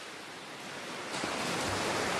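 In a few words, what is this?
ocean waves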